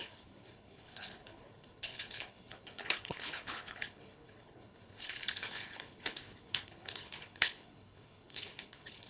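Scissors snipping around a DTF transfer film sheet: irregular runs of crisp cuts and rustling of the stiff film, with a few sharp clicks of the blades, the sharpest late on.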